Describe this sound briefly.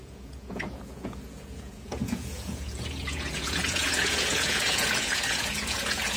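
Top-load washing machine agitating a load of white laundry in water.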